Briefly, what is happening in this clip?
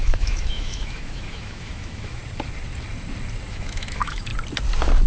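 Kayak paddle working the water, with sloshing and water trickling off the blade in a couple of swells and scattered small clicks, over a low rumble.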